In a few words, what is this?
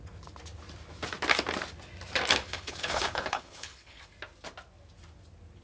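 paper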